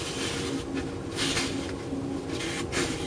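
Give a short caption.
Hands rubbing and shifting a board of electrolytic capacitors over cardboard: irregular scraping and rustling bursts, over a faint steady hum.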